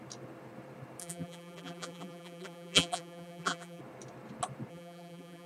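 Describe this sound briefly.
Computer keyboard and mouse clicks, scattered and irregular.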